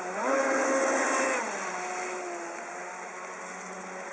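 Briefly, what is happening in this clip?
Off-Shore Warrior RC speedboat running fast across the water, its motor whining and its pitch climbing and dropping again and again with the throttle, over a steady hiss.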